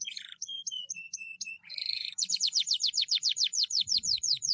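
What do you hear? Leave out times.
Domestic canary singing.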